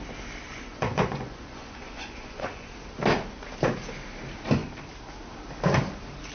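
Scattered light knocks and bumps on a tiled floor from a mop being pushed about among metal chair legs while a kitten chases it: about six short knocks, the loudest one about three seconds in.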